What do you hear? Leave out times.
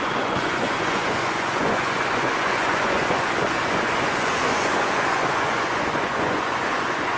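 Steady road and traffic noise heard from a moving motorbike in busy city traffic of scooters and cars.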